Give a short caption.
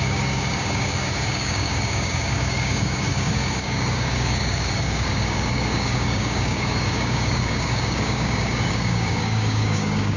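Mack CH truck's diesel engine running on the move, heard from inside the cab over road noise.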